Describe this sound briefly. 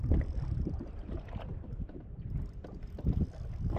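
Wind buffeting the microphone over water slapping irregularly against a boat's hull.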